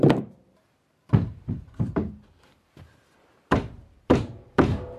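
Irregular wooden thunks and knocks, about eight, from work on a plywood door and floor. The first is the loudest, and after the last one, near the end, a faint hum rings on.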